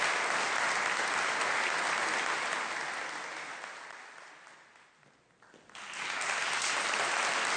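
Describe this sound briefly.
Concert audience applauding steadily.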